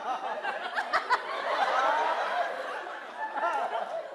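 Live theatre audience laughing, mixed with voices and a couple of sharp knocks about a second in.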